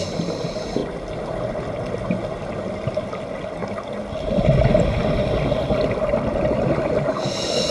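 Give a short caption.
A scuba diver breathing through a regulator in slow cycles. Each inhale is a short hiss, four in all, and each exhale is a longer spell of rumbling, gurgling bubbles.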